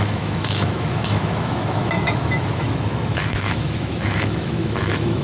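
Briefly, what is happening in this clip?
Stick welding arc crackling and hissing as a flux-coated electrode runs a bead on round steel pipe.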